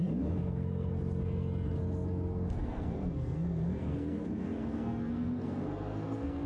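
2007 Mustang GT's 4.6-litre V8 launched hard off an MSD two-step launch limiter at the drag strip, heard from inside the cabin. The engine note jumps up in pitch just after the start, pulls through first gear, dips and recovers at a gearshift about three seconds in, then climbs again under full throttle.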